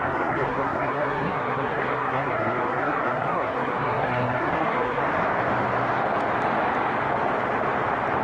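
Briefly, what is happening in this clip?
Boeing 737-800 airliner's two CFM56-7B turbofan engines at approach power as the jet comes in on final approach.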